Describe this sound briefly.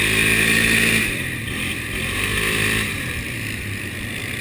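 Polaris quad bike's engine running under way.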